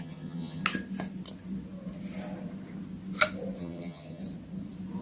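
A few faint snips and clicks of scissors cutting the thin metal of an empty aerosol can, one sharper snip about three seconds in, over a faint steady hum.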